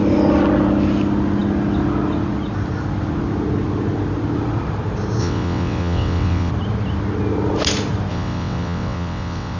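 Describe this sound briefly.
A golf iron striking the ball on a tee shot.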